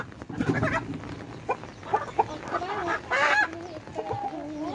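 Hens clucking in a coop: a string of short calls, a louder call about three and a half seconds in, then softer wavering clucks.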